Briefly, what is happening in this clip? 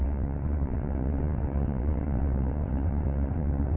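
Steady low rumble of open-air riverside ambience, distant city traffic and wind on the microphone blended together.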